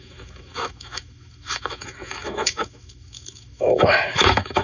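Bookbinding awl being forced through a paper signature layered with doily fragments: scattered soft crackles and tearing as the point pierces the paper, then a louder crunching stretch with a sharp click near the end.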